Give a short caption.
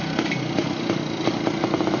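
IZh-49 motorcycle's single-cylinder two-stroke engine running at a steady throttle as the bike rides up and past, with rapid, even exhaust pulses. By the builder's account the knocking in its sound comes from the carburettor throttle slide, not the piston pin or piston.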